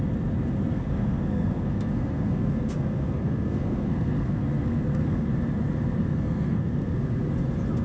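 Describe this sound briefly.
Cabin noise of an Airbus A320 climbing out, heard from a window seat over the wing: a steady drone from its two CFM56-5 engines at climb thrust and rushing air, with a few steady hums running through it.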